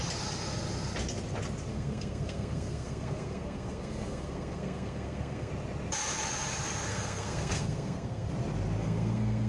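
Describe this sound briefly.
LAZ city bus heard from inside.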